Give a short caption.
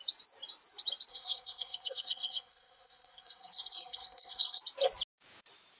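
Small songbird singing two twittering phrases, each running into a rapid trill of repeated high notes.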